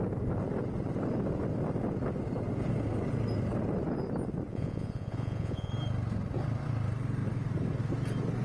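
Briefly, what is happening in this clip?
Motorcycle engine running steadily while riding at road speed, mixed with wind noise on the microphone.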